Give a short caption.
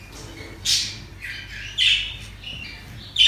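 Moluccan cockatoo calling in a series of short separate notes: whistle-like notes that rise and fall in pitch, mixed with short harsh squawks.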